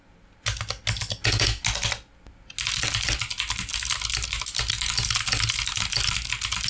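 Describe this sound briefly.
Fast, continuous typing on a GK61 keyboard fitted with clicky mechanical switches, a dense run of sharp high clicks broken by a few brief pauses.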